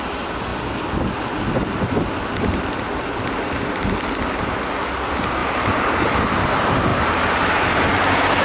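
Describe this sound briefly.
Wind buffeting the microphone and a low road rumble from a moving bicycle, with a large vehicle overtaking close by.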